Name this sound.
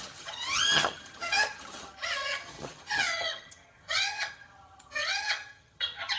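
parrot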